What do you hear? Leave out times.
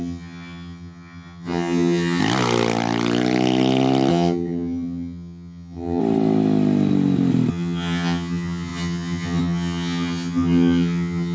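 YCF150 Classic pit bike's 150cc single-cylinder four-stroke engine on a new Nibbi 24mm carburetor, revving up and down repeatedly as it is ridden. The pitch climbs and falls over and over, and the engine drops away briefly several times when the throttle closes. It runs pretty good on the new carburetor.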